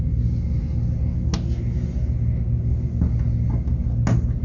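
A few small clicks and taps from hands handling a small RC receiver and its wires on a desk mat, the sharpest about four seconds in, over a steady low hum.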